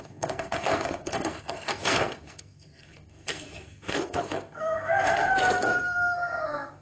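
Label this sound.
rooster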